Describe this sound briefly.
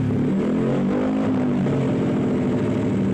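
Carbureted automatic scooter engine revved over and over through an aftermarket slip-on exhaust.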